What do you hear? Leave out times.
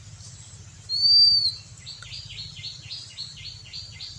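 A bird calling.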